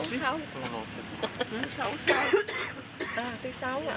Albert, Forest, Belgique - 2 women talking in the Tram 55
Minidisc recording from 2007.
Brussel-Hoofdstad - Bruxelles-Capitale, Région de Bruxelles-Capitale - Brussels Hoofdstedelijk Gewest, België / Belgique / Belgien, 16 October, 10:30